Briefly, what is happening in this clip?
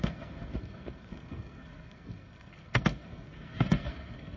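Aerial firework shells bursting one after another.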